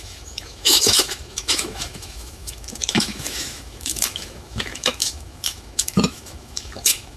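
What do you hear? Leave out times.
Red snow crab shells being cracked and cut apart: irregular sharp cracks, snaps and crunches, some in quick clusters, with quiet gaps between.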